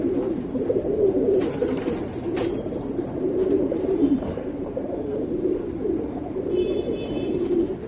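Domestic pigeons cooing steadily, a low continuous coo that wavers in pitch throughout.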